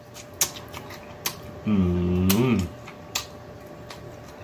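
Close-up eating sounds of a man chewing fried chicken: scattered sharp wet mouth clicks and smacks. About two seconds in comes a single hummed 'mmm', held for about a second, its pitch rising and falling at the end.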